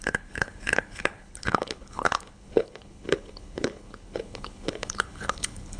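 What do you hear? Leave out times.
Close-miked biting and chewing of hard white chalk-like sticks.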